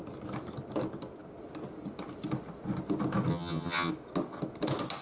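Plastic parts of a CD-ROM drive frame being handled: irregular small plastic clicks and taps as fingers work at a plastic catch to free the rack gear, with a quick cluster of sharper clicks near the end.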